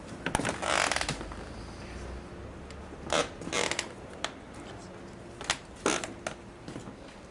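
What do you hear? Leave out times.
Scattered clicks and a few short bursts of rustling, like fabric or handling noise close to the microphone.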